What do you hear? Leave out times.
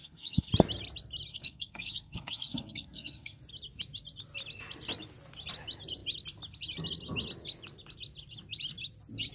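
A brood of domestic chicks peeping nonstop in a dense, high-pitched chorus, with the mother hen's occasional low clucks.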